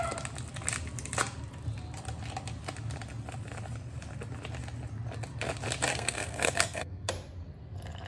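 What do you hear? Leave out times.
Kitchen drink-making sounds. A glass is set down on a countertop, with light clinks.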